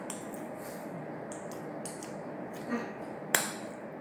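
Small eating and table noises: a scatter of soft clicks and smacks, with one sharper click about three and a half seconds in.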